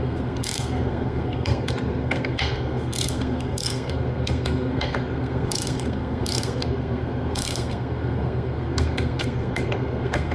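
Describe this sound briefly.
Ratcheting torque wrench clicking in short runs with pauses between, as valve body bolts on a Mopar 904 automatic transmission are run down to 50 inch-pounds.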